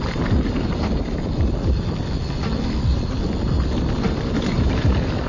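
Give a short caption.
Mountain bike ridden fast along a rough dirt trail: a steady rumble of tyres and wind on the microphone, broken by frequent low thumps as the bike hits bumps.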